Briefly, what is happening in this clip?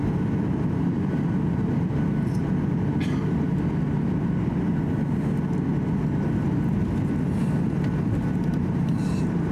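Steady cabin noise of a Boeing 737-800 taxiing on the ground: a low, even hum from its CFM56 engines at idle and the rolling airframe, with a faint steady whine above it.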